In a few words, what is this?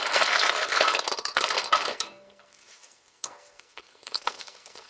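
pouring liquid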